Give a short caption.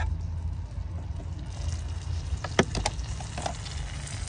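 Light clicks and knocks from handling an opened electric lunch-box food warmer and its metal tray.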